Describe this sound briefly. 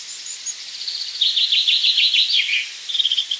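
Small birds singing and calling in open countryside.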